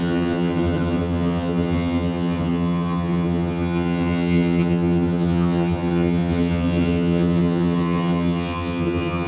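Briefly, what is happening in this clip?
Double-stack container cars of a CSX intermodal freight train rolling past: a steady rumble of steel wheels on rail, with short high-pitched wheel squeals here and there.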